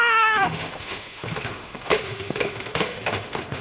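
A person's short high yell, falling in pitch and then held briefly, followed by scattered clicks and knocks.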